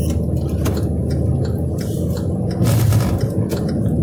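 Steady low rumble of road and engine noise inside a moving car's cabin. A brief, louder rush of noise comes about three seconds in.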